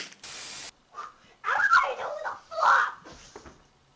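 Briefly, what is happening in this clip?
Voices from a rapid string of short home-video clips, separated by brief bursts of even, static-like hiss where one clip cuts to the next.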